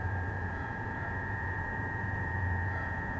Wind harp test in bunker on Hawk Hill, Headlands CA
testing a wind harp arrangement in the long bunker under Hawk Hill. The view from here is great!
United States of America